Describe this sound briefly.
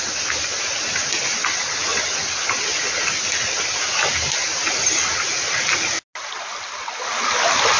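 Shallow mountain stream running over and between granite boulders.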